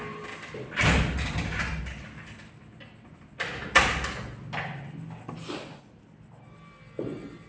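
Paper sheets and coloured pencils being handled on a table: several knocks and thuds, the loudest about four seconds in, the first followed by a brief rustle.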